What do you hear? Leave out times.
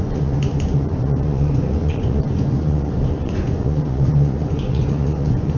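Small airbrush air compressor running with a steady low hum, with faint light clicks as the airbrush and paint dropper are handled.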